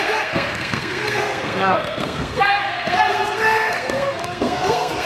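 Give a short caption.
Basketball dribbled on a hardwood gym floor under continuous spectator chatter and shouting.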